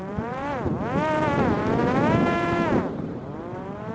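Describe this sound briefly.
Parrot Disco fixed-wing drone's electric pusher propeller buzzing, its pitch rising and falling repeatedly with the throttle.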